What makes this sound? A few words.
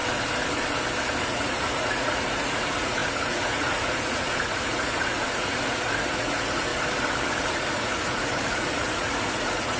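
milling machine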